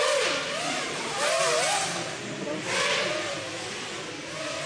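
Racing quadcopter drones flying the course, their motors and propellers making a whine that rises and falls in pitch with the throttle. It swells three times as drones pass, near the start, about one and a half seconds in, and about three seconds in.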